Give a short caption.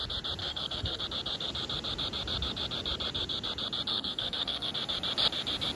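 Spirit box sweeping through radio frequencies.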